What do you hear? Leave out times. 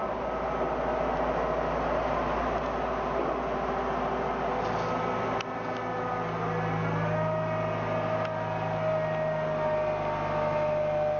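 Liebherr LTM 1100-5.2 mobile crane's diesel engine running steadily.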